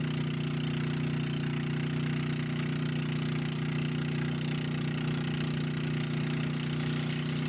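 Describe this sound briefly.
Motorboat engine running steadily at cruising speed, a constant low drone with a steady rushing hiss above it.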